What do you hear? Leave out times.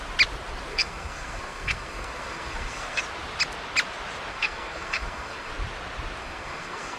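Great spotted woodpeckers calling.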